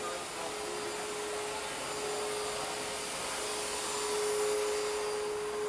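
CNC milling machine running: a steady high whine from the spindle over a vacuum-like hiss.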